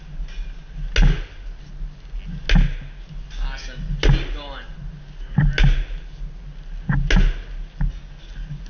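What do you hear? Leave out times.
Sledgehammer blows on the steel beam of a Keiser sled forcible-entry simulator, driving the beam along its track.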